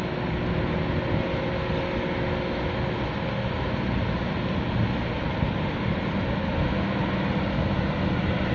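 Low, steady drone of marine diesel engines from a tugboat working alongside a container ship, with a few faint steady tones in it and wind noise on the microphone.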